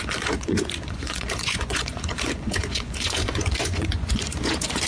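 Clear plastic wrap around a rolled diamond-painting canvas crinkling as it is handled and cut open with scissors: a run of small, irregular crackles and clicks.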